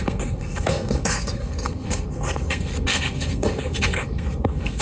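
Tennis rally: a ball struck sharply by racquets three times, about a second in, near four seconds and at the end, with players' footsteps shuffling and scraping on the court between the shots.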